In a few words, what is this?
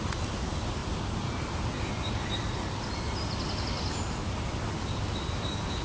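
ambient noise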